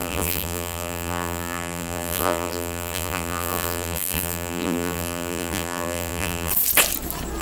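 Close-up eating sounds of rice noodles: soft chewing and small mouth clicks, with a short slurp about four seconds in. A louder slurp comes near the end as strands of noodle are sucked in at the lips.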